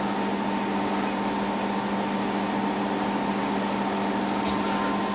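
Steady electrical hum with a constant hiss, several fixed low tones and a thin higher tone held without change; a faint tick about four and a half seconds in.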